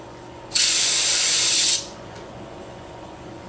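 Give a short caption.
High-voltage spark gap firing continuously, a loud harsh crackling buzz of rapid repeated discharges as air flow and a magnetic field blow the arc out and it re-strikes.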